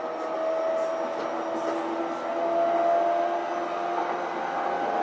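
Running sound inside a JR East E233-1000 series electric train's motor car: the VVVF inverter and traction motors whine as several steady tones over the noise of the wheels on the rails.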